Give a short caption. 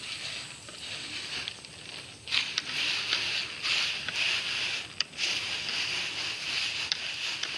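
A hand raking and sifting a heap of dry insects across a woven bamboo winnowing tray: a dry rustling rattle with small clicks, coming in uneven strokes.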